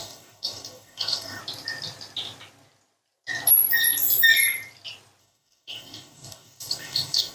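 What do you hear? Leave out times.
Batter-coated paneer pieces sizzling as they deep-fry in hot oil in a frying pan, the sizzle coming in repeated bursts with short silent gaps between them as more pieces are dropped in one by one.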